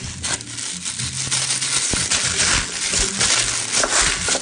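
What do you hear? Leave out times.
A plastic-gloved hand kneading and squeezing salted, blanched mustard greens in a stainless steel colander: continuous crinkling of the glove and wet crushing of the leaves, the salt being worked in for pickling.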